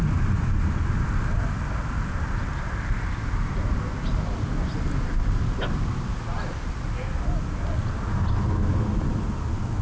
Letschin, Bahnhof - station ambience, thunderstorm
Letschin Bahnhof, main station, thunderstorm arrives, station ambience. This is a small rural station, trains commute between Eberwalde and Frankfurt/Oder every 2 hours.
(Sony PCM D50, DPA4060)
Letschin, Germany, 30 August 2015